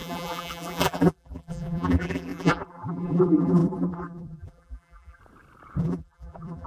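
A camera's microphone dunked into lake water: splashy water noise at the surface, then about a second and a half in the sound turns suddenly muffled, with loud low sloshing and gurgling for a few seconds. After that it goes quieter, with a faint steady hum and a couple of low thuds.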